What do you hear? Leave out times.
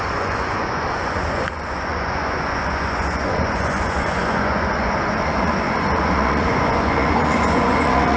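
Locomotive-hauled bilevel commuter train approaching along the track and passing close, its rumble building steadily louder.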